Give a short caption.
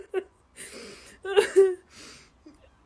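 A woman laughing hard.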